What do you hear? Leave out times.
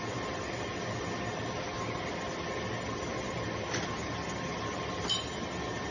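Hydraulic metal briquetting press and its power unit running: a steady mechanical drone with a hum of several tones and a few sharp clinks.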